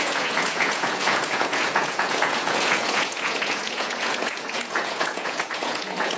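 Crowd applauding, a dense patter of many hands clapping, with a few voices mixed in.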